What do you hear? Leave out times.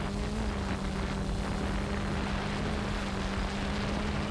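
Small propeller aircraft carrying the camera, its engine and propeller droning steadily at one pitch with wind rushing over the microphone.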